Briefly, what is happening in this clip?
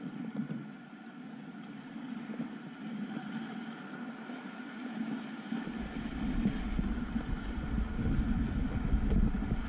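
River water rushing and splashing around a whitewater kayak, picked up by a body-mounted action camera.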